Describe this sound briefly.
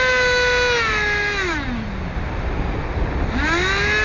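Electric ducted fan of a model MiG-15 jet whining steadily at full power, with wind rushing over the onboard microphone.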